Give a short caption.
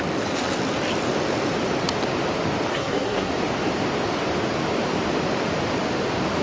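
Steady rushing of flowing river water, even and unbroken.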